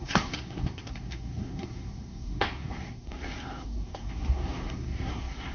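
Scattered metallic clicks and clinks of hand tools and metal parts on the truck's drive shaft, three of them sharper than the rest, over a low steady hum.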